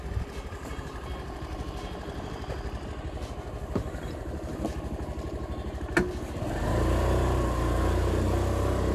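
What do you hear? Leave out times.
TVS Scooty Pep+ scooter's small single-cylinder engine idling with an even pulse, with two short clicks.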